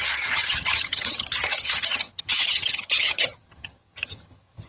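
Clear plastic bags holding resin kit parts crinkling as they are handled, dense and crackly at first, then dropping to a few faint taps about three and a half seconds in.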